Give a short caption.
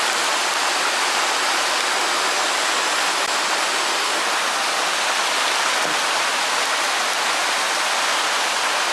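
Rain falling steadily, an even rushing hiss with no break.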